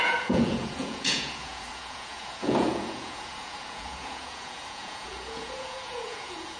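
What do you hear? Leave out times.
Thin flatbread being worked on a domed metal griddle: a few soft swishes early on.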